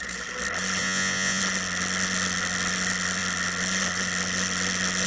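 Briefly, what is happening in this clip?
Motorcycle engine running steadily.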